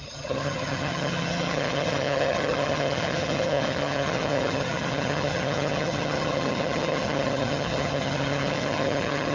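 Light truck's engine running hard under load as the truck tries to drive out of deep mud ruts, its pitch rising over the first second or two and then holding fairly steady.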